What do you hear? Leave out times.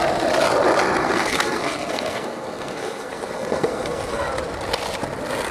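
Skateboard wheels rolling on asphalt, broken by repeated sharp clacks of the board popping, hitting the curb and landing.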